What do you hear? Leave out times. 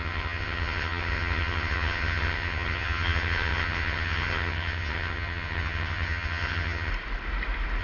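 Steady rush of whitewater rapids churning around a boat at water level, a constant hiss of moving water with no let-up.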